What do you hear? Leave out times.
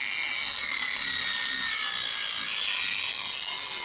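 Small machine sander with a sandpaper disc wet-sanding the plastic lens of a yellowed motorcycle headlight, taking off the oxidised surface.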